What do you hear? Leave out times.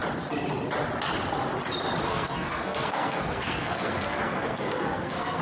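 A table tennis ball clicking off paddles and bouncing on a STIGA Expert table in repeated sharp ticks during rallies, with gaps between points.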